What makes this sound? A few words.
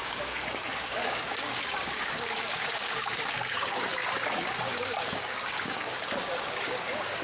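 water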